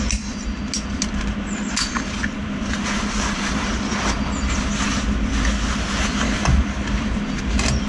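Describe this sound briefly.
Scattered sharp metallic clicks and clinks of locking pliers being handled and worked on small metal parts, over a steady low hum.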